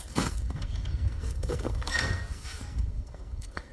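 Footsteps on coarse gravel up to a toilet-block door, then a series of clicks and knocks as the lever handle is turned and the door is pushed open, over a steady low rumble of wind on the microphone.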